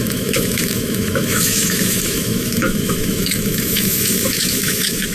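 Chicken eggs and trout roe sizzling in a frying pan, with a metal slotted turner scraping and clicking against the pan as they are stirred.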